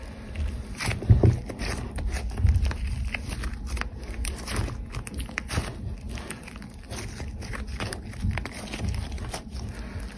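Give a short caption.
Thick, sprinkle-filled slime being stretched, folded and squeezed by hand, giving a steady run of small crackles and clicks with soft low squelches.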